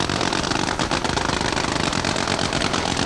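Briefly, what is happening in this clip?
Supercharged drag-racing funny car engine running, its open exhaust firing as a very rapid, continuous crackle of pops.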